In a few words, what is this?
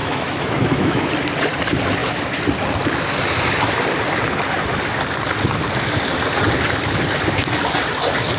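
sea waves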